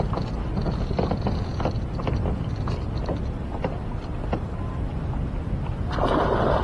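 Water and wind noise around a small boat on a lake, with scattered light ticks. A short, louder rush of noise comes about six seconds in.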